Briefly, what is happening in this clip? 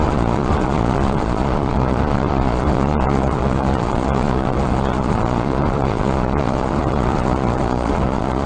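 Steady road and engine noise of a vehicle cruising at highway speed, heard from inside the cab through a dash-cam microphone. The rumble stays level throughout, with no distinct events.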